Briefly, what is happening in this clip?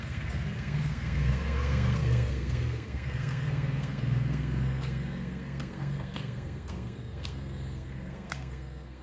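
Close-miked eating by hand: wet chewing and mouth sounds of a man eating fish curry with rice, with fingers squishing and mixing rice on a tray.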